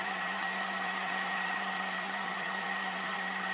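Electric heat gun running steadily on its low setting: an even whoosh of blown air with a steady low hum.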